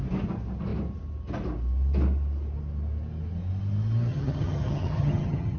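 Street traffic close by: a motor vehicle's engine running with a steady low hum, then revving up about three and a half seconds in as the vehicle pulls past.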